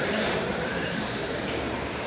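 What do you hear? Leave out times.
1/10-scale electric RC drift cars running in tandem: electric motor whine and the hiss of hard plastic tyres sliding on the track surface, swelling and fading several times, over the general noise of a busy indoor hall.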